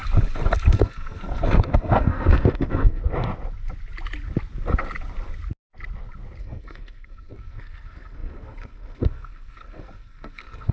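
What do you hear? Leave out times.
Water splashing and lapping against the hull of a small outrigger canoe. Scattered knocks and rustles come from a fishing net being paid out over the side.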